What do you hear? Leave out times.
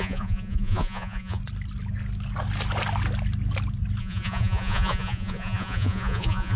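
Muddy shallow water sloshing and splashing as feet wade and hands grope through it among water hyacinth, over a steady low hum.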